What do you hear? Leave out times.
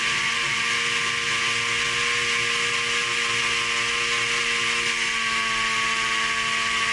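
Countertop blender motor running at full speed, blending a liquid protein shake.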